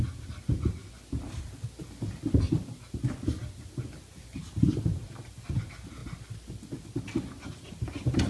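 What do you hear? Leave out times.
A Samoyed puppy and a Chihuahua panting and scuffling together.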